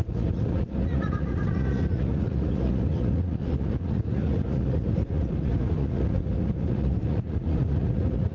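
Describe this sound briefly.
Airbus A319's CFM56 jet engines and rushing airflow heard inside the cabin in flight: a steady, loud drone with a constant mid-pitched hum running through it.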